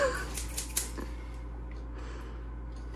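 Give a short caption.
Scissors cutting into a plastic bacon package.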